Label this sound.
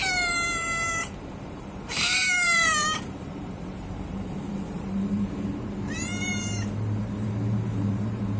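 cat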